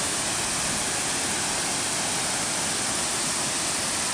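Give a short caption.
Waterfall pouring over a rock cliff edge into a gorge: a steady, loud rush of falling water.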